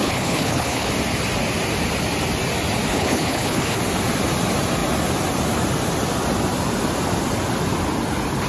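Steady rushing noise of fast whitewater river rapids.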